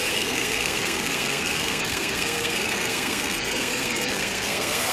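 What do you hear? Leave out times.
ZMR180 racing quadcopter's brushless motors and propellers whining steadily, heard from the onboard camera.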